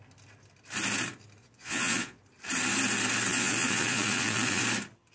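SC-3 Vortex sail winch servo whirring as it swings the sheeting arm. It makes two short runs, then a longer steady run of about two seconds, followed by a couple of faint blips.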